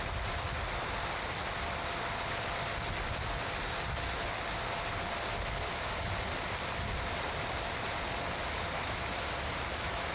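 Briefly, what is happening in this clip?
Steady rushing outdoor noise with irregular low rumbles throughout, typical of wind buffeting the microphone.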